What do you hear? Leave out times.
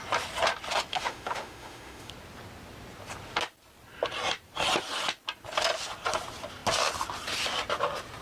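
Paper being cut on a sliding-blade paper trimmer and handled: repeated short scraping strokes of the cutter along the rail, with paper rustling between them.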